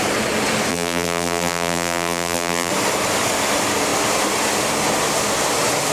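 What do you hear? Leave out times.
Walt Disney World monorail trains running on the elevated concrete beam: a steady rush from the rubber tyres on the beam.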